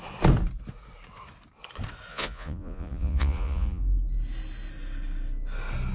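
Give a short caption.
Getting into a 2018 Toyota Corolla: clicks and knocks.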